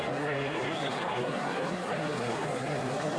Sounds from the Moynihan Train Hall at New York Penn Station.
United States, 26 February 2022